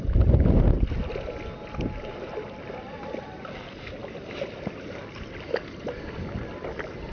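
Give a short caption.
Water splashing as a hooked brown trout thrashes at the surface during the fight, in several short bursts.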